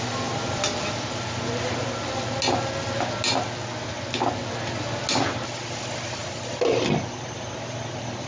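A plastic spatula stirring minced chicken in a non-stick frying pan, knocking against the pan several times. A louder clatter about six and a half seconds in, as a glass lid is set on the pan.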